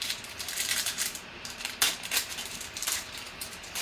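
Foil wrapper of a Panini Optic football card pack being torn open by hand: irregular crinkling and crackling, with sharp tearing sounds about two seconds in and once more near the end.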